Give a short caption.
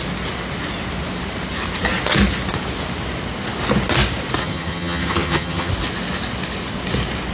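2019 Topps baseball cards flipped through by hand, one card slid past the next: faint papery ticks and flicks of cardstock.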